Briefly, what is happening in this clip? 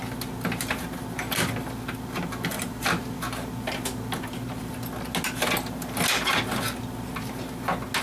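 Two short runs of a small electric drill-driver.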